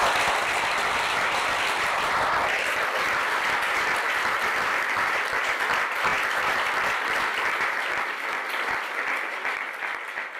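Audience applauding, starting suddenly at full strength and dying away over the last few seconds.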